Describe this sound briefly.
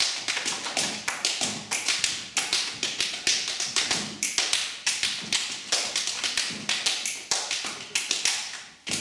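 Tall carved wooden hand drums struck with bare hands in a fast, unbroken stream of strokes.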